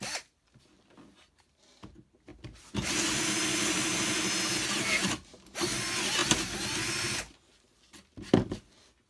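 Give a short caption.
Milwaukee M12 cordless drill boring through a thin wooden board with a 3/8-inch spade bit. A couple of quick trigger blips, the first rising in pitch as the motor spins up.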